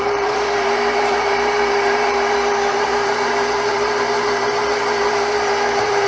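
A steady machine hum with a constant low drone, like an electric motor running.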